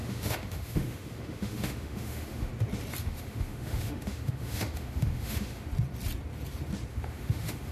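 A rolling pizza cutter slicing a pizza in its cardboard box: irregular sharp crunches and taps as the wheel goes through the crust against the box, over a steady low hum.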